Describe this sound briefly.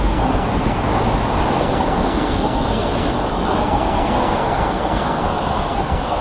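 Wind buffeting the microphone of a running body-worn camera, over a steady outdoor rush of traffic noise.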